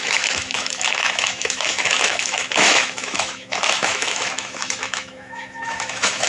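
Plastic courier mailer bag crinkling and rustling as it is pulled and torn open by hand, with one sharp, louder crackle about three seconds in.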